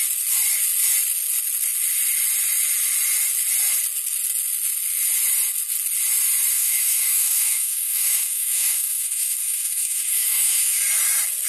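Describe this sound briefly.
High-speed air-turbine dental handpiece running with its water spray, its bur grinding the labial surface of a typodont premolar to connect the depth-orientation grooves. A steady, high hissing whine that wavers slightly as the bur bears on the tooth.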